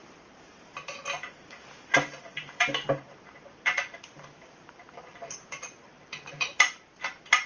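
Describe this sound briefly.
Irregular metal clinks and taps of hardware being handled against the cast-iron base of a benchtop drill press as its column is fitted, with a couple of short bursts of cardboard rustling.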